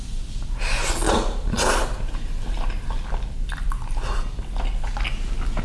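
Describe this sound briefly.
Close-miked eating sounds of ramen noodles in birria broth.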